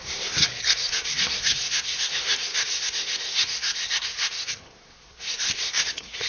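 Hands rubbing quickly back and forth over a small wooden stool-shaped planchette, a rhythmic dry scraping of skin on wood, with a short pause about four and a half seconds in.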